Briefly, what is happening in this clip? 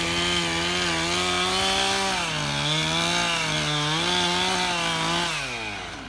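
Two-stroke chainsaw cutting through a tree trunk, its engine held at a steady high pitch under load.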